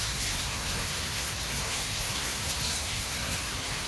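Steady patter of water dripping and trickling in a wet underground coal mine gangway, over a low rumble.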